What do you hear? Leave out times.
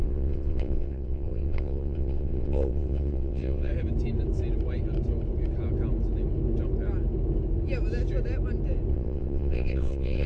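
Steady, loud low rumble of road noise inside a moving car, with faint, muffled voices that can't be made out.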